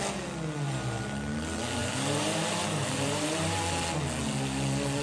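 Demolition-derby engines revving hard under load as a pickup truck pushes against a minivan in the mud, the pitch rising and falling repeatedly, with more than one engine heard at once.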